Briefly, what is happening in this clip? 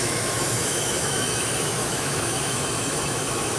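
Blade mCPX micro electric RC helicopter in flight.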